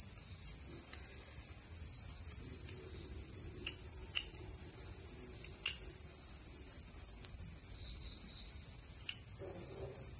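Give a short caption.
Crickets trilling in a steady, fast-pulsing high chirr, with a few faint light clicks of metal parts being handled.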